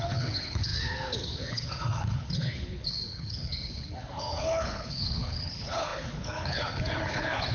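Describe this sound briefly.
Basketball game in a gym: a ball bouncing on the hardwood court over and over, with sneakers squeaking, players and spectators calling out, and brief high rising-and-falling squeals here and there.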